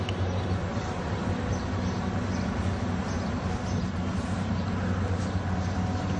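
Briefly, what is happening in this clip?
A steady low rumble and hum of outdoor background noise, even and unbroken.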